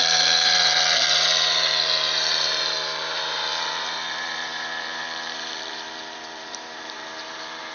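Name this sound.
model airplane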